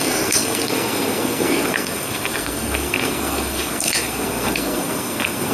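A person chewing a mouthful of soft, cheesy baked macaroni and cheese with the mouth closed, with wet mouth clicks scattered through, the sharpest about half a second in and about four seconds in.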